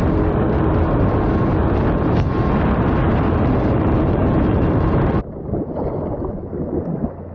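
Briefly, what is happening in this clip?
Yamaha Superjet stand-up jet ski running flat out across the water, engine mixed with rushing wind and spray.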